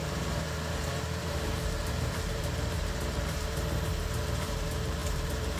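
Kubota DC70 Plus combine harvester's diesel engine running steadily, a constant low drone with a steady higher tone above it.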